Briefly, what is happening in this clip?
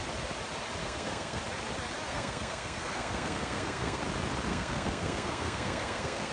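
Excavator engine and hydraulics running steadily under load while the hydraulic demolition shear works scrap steel.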